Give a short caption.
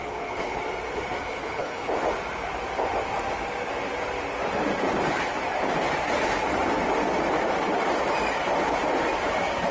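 Meitetsu electric commuter train running, heard from inside the passenger car.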